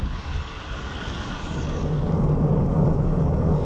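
Low rumbling road noise that builds from about a second in, with a steady low hum underneath in its second half.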